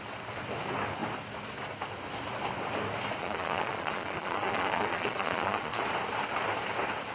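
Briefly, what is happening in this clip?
Steady rainfall: a soft even hiss scattered with sharp drop ticks.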